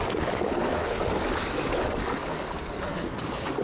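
Steady rushing of the Kenai River's current, with wind buffeting the microphone.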